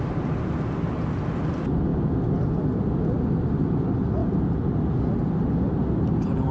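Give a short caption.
Steady low roar of a jet airliner's cabin in flight.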